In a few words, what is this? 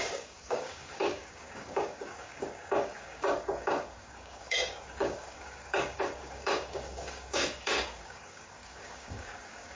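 spoon and pan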